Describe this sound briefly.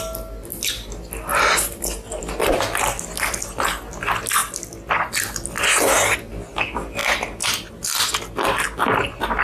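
Close-miked eating of fish curry and rice: steady chewing with frequent crisp crunches and bites.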